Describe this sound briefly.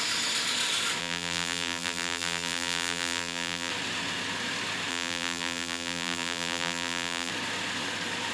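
Homemade bandsaw running steadily, its motor humming while the blade cuts through a wooden board.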